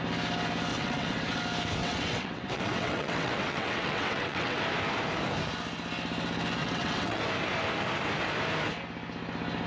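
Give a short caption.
Large table-mounted circular saw blade driven by a stationary engine, running steadily.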